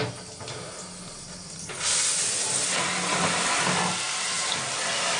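Handheld shower spray hitting the plastic casing of a Philips cassette recorder, a loud steady hiss that comes in abruptly about one and a half seconds in. Before it there is a quieter stretch with a sharp knock near the start.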